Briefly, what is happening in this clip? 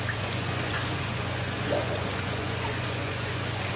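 Steady running water in a fish tank.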